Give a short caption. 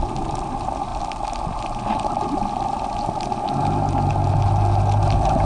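Underwater ambience through the camera: a steady watery hiss with scattered small clicks.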